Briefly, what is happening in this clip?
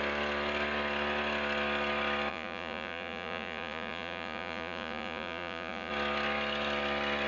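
Small gasoline engine of a backpack power sprayer running steadily at a constant speed while it pumps pesticide out through the spray lance.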